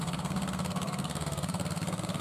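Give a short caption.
Small vintage diesel tractor engine running steadily under load, pulling a tractor-pull sled.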